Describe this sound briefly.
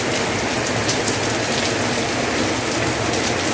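Heavy rain pouring steadily: a dense, even hiss with the ticks of individual drops landing close by.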